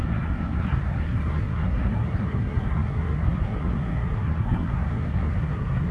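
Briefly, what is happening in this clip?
Steady outdoor background noise, mostly a low rumble, with no distinct events.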